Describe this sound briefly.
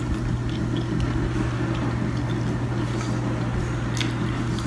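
Soft mouth sounds of water being sipped through a straw and swallowed, with a few faint clicks, over a steady low hum.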